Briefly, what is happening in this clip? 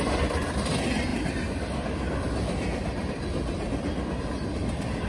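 Freight cars of a Norfolk Southern train rolling by: a steady, loud rumble of steel wheels on rail, with clacks as the wheel sets cross the rail joints and the crossing.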